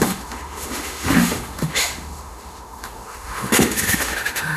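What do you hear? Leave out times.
Plastic buckets and a small hand trowel being handled while repotting a plant: about half a dozen separate knocks and scrapes, spread unevenly.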